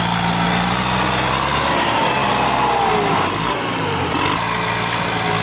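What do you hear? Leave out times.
Kubota tractor's diesel engine working under load as its front blade pushes brush. The engine note rises and falls again and again, with a few abrupt breaks.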